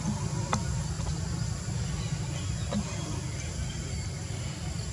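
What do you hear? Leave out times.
Steady high-pitched insect drone over a constant low rumble.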